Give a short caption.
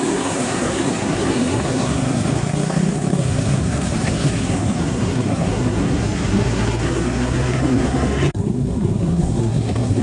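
Steady road traffic noise: large diesel bus and truck engines running close by, with faint voices in the background.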